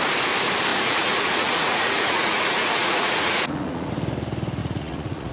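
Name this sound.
waterfall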